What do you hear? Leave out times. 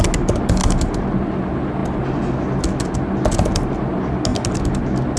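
Computer keyboard typing in irregular bursts of quick keystrokes, over a faint steady low hum.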